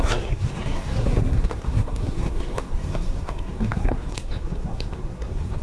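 Close-miked mouth sounds of someone biting and chewing soft, creamy durian flesh, with many small wet clicks and smacks.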